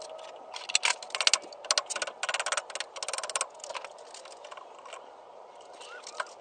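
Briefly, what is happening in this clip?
Metal parts and hand tools clinking, knocking and scraping against an air-cooled VW engine as it is pried apart at the cylinders, in irregular bursts of sharp clicks.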